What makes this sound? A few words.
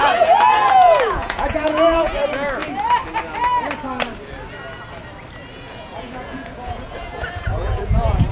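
cheering voices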